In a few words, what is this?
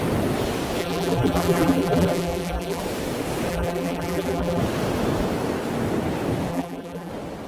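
water waves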